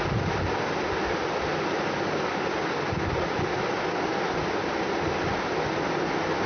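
Steady, even background hiss, with a few faint soft bumps near the start and middle.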